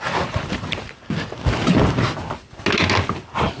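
Scattered handling noises in a small room: irregular light knocks, clicks and shuffling as a person moves about and picks things up.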